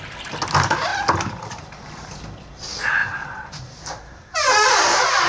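Bathroom sink tap turned on about four and a half seconds in, water running loudly and steadily into the basin, after a few faint small clicks.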